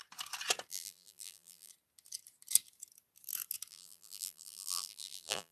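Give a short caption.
Small plastic toy figures being handled.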